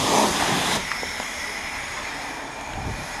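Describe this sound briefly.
Car wash pressure wand spraying water onto a bicycle.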